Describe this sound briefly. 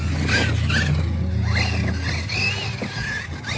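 Axial Son-Uva Digger RC monster truck's electric motor whining, rising and falling in pitch several times as the throttle is worked, with tyres skidding on grass and dirt.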